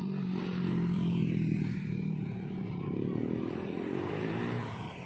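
Motorcycle engines in street traffic passing close by. The engine note holds steady, then bends in pitch and fades as they go past.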